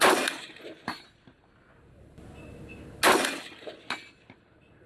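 Two rifle shots from a 5.56 mm M16A2 about three seconds apart, each a sharp crack with a short tail, and each followed just under a second later by a fainter short crack.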